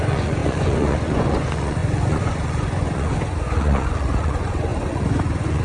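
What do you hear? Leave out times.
Steady low rumble of road and wind noise from a slowly moving vehicle.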